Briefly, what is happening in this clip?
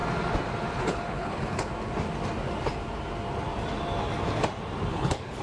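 A passenger train hauled by a WAP-7 electric locomotive rolling past close by, its coach wheels running on the rails.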